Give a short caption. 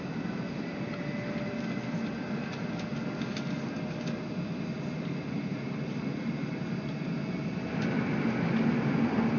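Cabin noise of an E7-series Shinkansen running at speed, with a faint whine rising slowly in pitch.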